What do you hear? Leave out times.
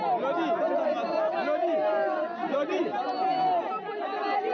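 A crowd of mourners, many voices overlapping at once with no single speaker standing out.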